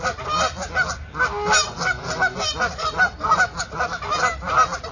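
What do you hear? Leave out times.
A flock of Canada geese honking continuously, many short calls overlapping in quick succession.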